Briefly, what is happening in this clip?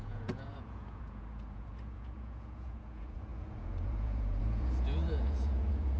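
An NA Mazda Miata's four-cylinder engine running just after start-up.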